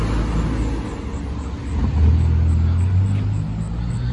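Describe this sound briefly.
Road traffic: cars passing on a multi-lane road.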